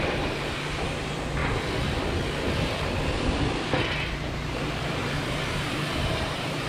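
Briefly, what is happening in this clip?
Pressure washer running, its high-pressure spray hissing against a steel tractor side panel to wash off paint and rust loosened in an electrolysis tank.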